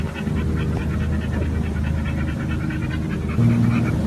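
A dog panting in quick, even breaths that fade out near the end, with a low steady hum coming in over the last second.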